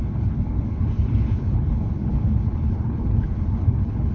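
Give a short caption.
Steady low road rumble of a moving car.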